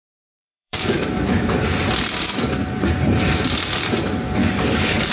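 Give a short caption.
Hexagonal wire mesh (chicken wire) weaving machine running: a steady mechanical clatter from the twisting section.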